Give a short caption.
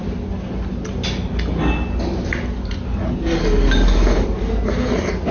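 Close-up eating sounds of a person eating spicy beef soup (yukgaejang) with noodles: slurping and chewing mouthfuls, with a few sharp clicks of a metal spoon against a ceramic bowl.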